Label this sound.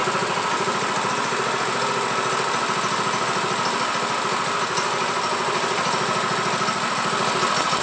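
minibike engine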